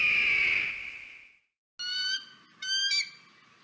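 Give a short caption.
Eagle calls.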